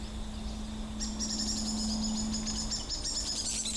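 Small birds chattering in a fast run of high chirps that starts about a second in and carries on, over a faint steady hum.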